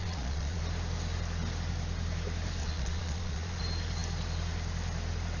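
Kent 28 Launch motorboat's engine running steadily underway: a low, even drone.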